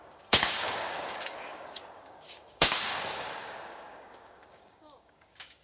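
Shotgun firing twice at clay targets, the shots about two seconds apart, each blast followed by a long rolling echo that fades away.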